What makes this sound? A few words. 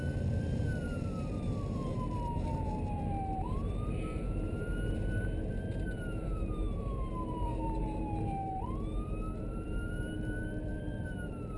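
siren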